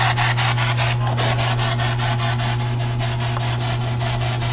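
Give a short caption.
Continuous scratchy rubbing noise with a fast, even crackle, over a steady low hum: handling noise on the microphone of a camera being carried.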